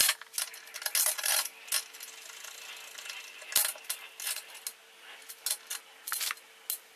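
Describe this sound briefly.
Small metal hardware and tools clinking, knocking and scraping on a steel workbench as bushes are fitted into suspension arms.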